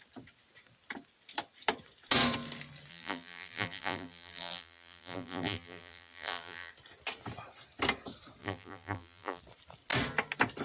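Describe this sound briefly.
Irregular plastic clicks and knocks from a two-pole 30 amp circuit breaker being handled and pushed onto the bus of a breaker panel, with light handling rustle between them.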